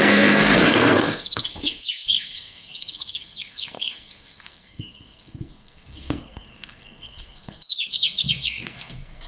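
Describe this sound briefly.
Kitchen food-preparation noises with birds chirping in the background: scattered knocks.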